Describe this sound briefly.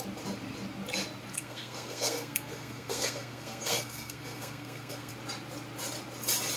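Longan shells being cracked and peeled by hand: a scatter of small, irregular crackles and clicks, over a steady low hum.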